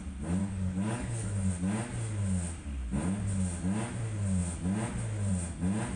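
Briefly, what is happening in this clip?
Honda Accord 2.3-litre four-cylinder engine blipped repeatedly from the driver's seat through a newly fitted 4-2-1 header and a muffler with no resonator.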